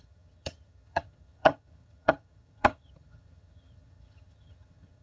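Meat cleaver chopping into a whole raw chicken on a wooden chopping block: seven sharp strikes, about two a second, the later ones louder, stopping about three seconds in.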